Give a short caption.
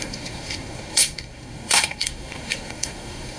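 A can of Asahi Dry Zero non-alcoholic beer being handled and its ring-pull opened: a few sharp metallic clicks and cracks.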